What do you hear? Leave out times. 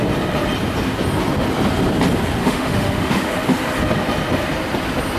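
Two coupled ICE-T electric tilting trainsets rolling past slowly as they depart, wheels clicking steadily over rail joints and points, with a faint steady tone under the running noise.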